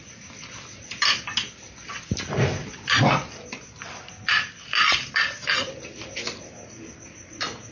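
A metal spoon clinking and scraping against a glass plate in irregular sharp clicks while food is scooped up, with chewing sounds in between.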